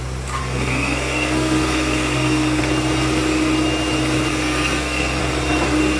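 Electric hand mixer switched on about half a second in: its motor whine rises, then runs steadily as the beaters work the cookie mixture in the bowl.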